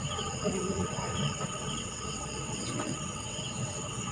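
Night chorus of crickets and other insects: a steady high trill with short chirps repeating over it.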